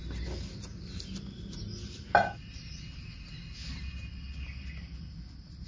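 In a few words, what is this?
ambience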